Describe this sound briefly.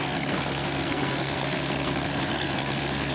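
Rolls-Royce Merlin 27-litre V12 aero engine running with its propeller turning, exhausting through short open stub pipes. It runs steadily.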